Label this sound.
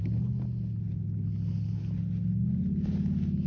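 boat motor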